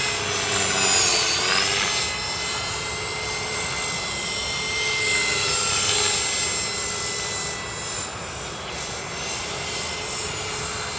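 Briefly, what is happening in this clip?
KDS 450 flybarless electric RC helicopter in flight: a steady high motor-and-rotor whine that swoops down and back up in pitch several times as the helicopter passes and turns.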